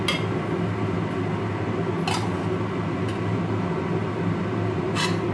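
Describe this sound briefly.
Metal ladle clinking and scraping against a stainless-steel pot while noodles are stirred in broth.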